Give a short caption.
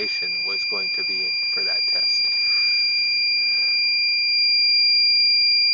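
Iliminator 1750 W inverter's low-battery alarm sounding a continuous, steady high-pitched tone. The battery bank has sagged to 10.6 volts under a 400 W halogen heater load, close to the inverter's low-voltage cutout.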